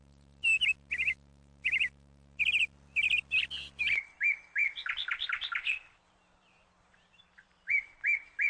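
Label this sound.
nestling bird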